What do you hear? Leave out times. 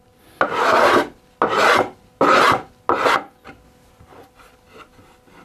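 Miniature hand plane shaving heat-activated edge banding down flush with a plywood edge, stroke after stroke.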